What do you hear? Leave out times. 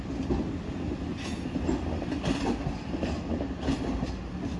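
Deutsche Bahn ICE 4 high-speed train rolling past. A steady low rumble runs under frequent irregular clacks of its wheels over rail joints and points.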